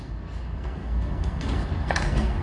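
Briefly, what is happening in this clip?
Scattered light knocks and clicks of motorcycle front-end parts being handled during reassembly, over a steady low hum.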